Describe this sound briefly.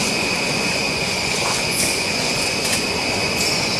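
A steady chorus of crickets trilling high.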